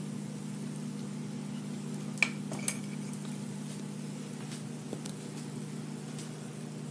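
Two light metal clinks about half a second apart, a little under two and a half seconds in, as a metal measuring cup of pancake batter is set down against the batter bowl. A steady low hum runs underneath.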